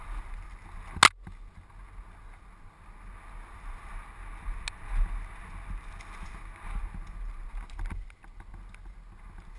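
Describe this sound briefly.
Downhill mountain bike descending a dirt woodland trail, heard from a camera on the handlebars: a steady rush of wind and tyre noise, broken by several sharp clacks of the bike over bumps.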